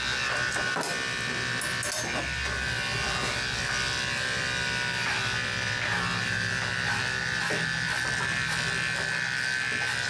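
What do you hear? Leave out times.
Andis Endurance detachable-blade dog clipper running with a steady buzz as it is worked through a dog's coat.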